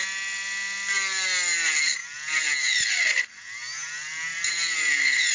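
A homemade brushless spindle, a Turnigy P2627L 4200kv outrunner motor driving a Foredom H43T handpiece, runs at its slowest speed with a whining hum. Its pitch swings down and back up several times as it is loaded by hand, but it barely slows.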